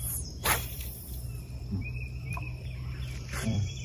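Outdoor lakeside ambience: a steady low hum with faint short chirps a couple of seconds in, and a brief swish about half a second in.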